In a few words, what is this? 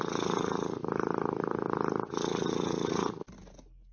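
cat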